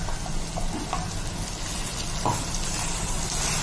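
Brinjals frying in oil in a stainless steel pot, sizzling steadily, with a few light clicks and scrapes as ground masala paste is spooned in and stirred with a wooden spatula; a sharper knock comes about two and a half seconds in.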